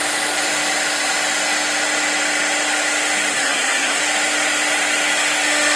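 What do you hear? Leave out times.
Four-spindle CNC router running.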